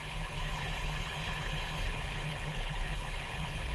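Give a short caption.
Fighter jet's engines and the rushing airflow heard from inside the cockpit: a loud, steady noise that does not change for the whole stretch.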